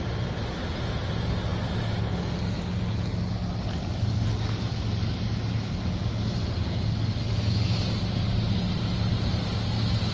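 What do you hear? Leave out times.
Freight cars rolling past on the track: a steady rumble of steel wheels on rail, with a low steady hum beneath it.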